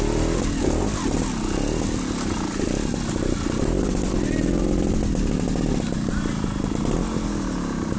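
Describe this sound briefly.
Trials motorcycle engine running at low speed, its pitch rising and falling again and again with short throttle blips, with occasional knocks as the bike works over rocks.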